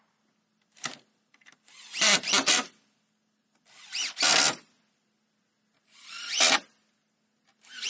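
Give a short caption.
Cordless drill driving screws into old barn-wood boards.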